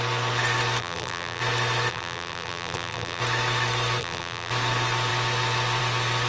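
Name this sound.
metal lathe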